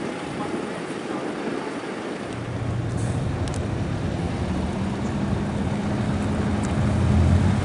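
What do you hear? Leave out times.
A truck's engine running as it draws near.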